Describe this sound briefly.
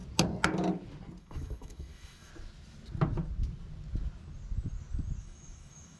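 Clicks and knocks of a plastic 7-pin trailer plug being held and shifted against the thin steel side of a pickup bed, its outline being marked.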